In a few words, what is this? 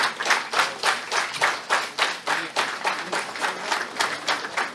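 applause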